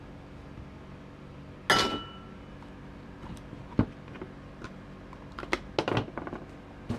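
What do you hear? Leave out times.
Plastic casing of an AEG 18 V Lithium Pro 3 Ah battery pack being pulled apart and handled by hand: scattered clicks, knocks and rattles as the top and sides come off and the cell block is lifted out.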